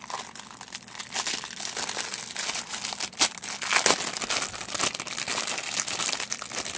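Thin clear plastic bag crinkling and rustling as hands work a small device out of it, with a few sharper crackles partway through.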